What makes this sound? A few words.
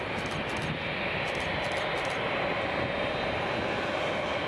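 jet engine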